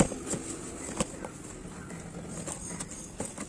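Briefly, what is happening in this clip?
Cardboard parcel being handled: fingers tapping and scraping on the box and its packing tape.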